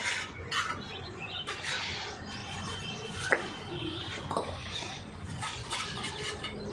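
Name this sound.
birds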